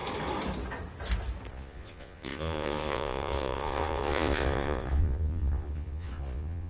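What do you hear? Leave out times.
SamLZ passenger lift from 1984.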